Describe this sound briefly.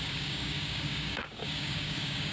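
Ground beef, onion and diced carrot frying in a nonstick wok as a spatula stirs them, over a steady mechanical hum.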